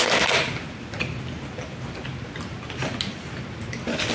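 Snack-bar wrapper crinkling briefly at the start, then a few faint scattered clicks over near quiet, and paper wrapper rustling picking up near the end.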